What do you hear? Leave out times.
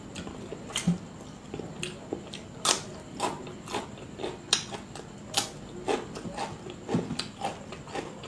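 Close-up mouth sounds of eating rice and fish curry by hand.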